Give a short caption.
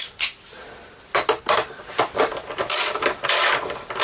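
Ratcheting screwdriver driving in a body-panel screw: the ratchet clicks in a string of short bursts, stroke after stroke.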